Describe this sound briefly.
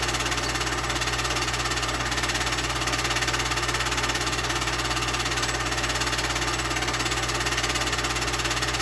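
Steady mechanical running noise of a home-movie film projector, with a constant low hum underneath.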